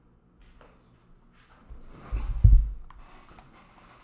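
A person settling back in front of a close desk microphone: rustling and handling noises, with a heavy low thump about two and a half seconds in.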